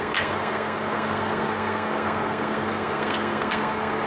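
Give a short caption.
Steady machine hum with a constant low tone, with three sharp clicks spread through it as CDs are handled.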